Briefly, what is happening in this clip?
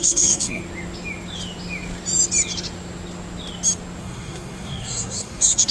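Backyard songbirds calling around a feeder: a scattered string of short chirps and whistled notes.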